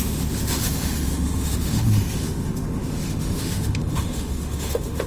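Steady low hum of a car idling, heard inside the cabin, with light rustling of a paper receipt being handled. There is a single soft low thump a little over one and a half seconds in.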